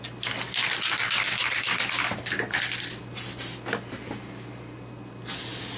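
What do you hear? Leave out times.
Aerosol can of toner lacquer.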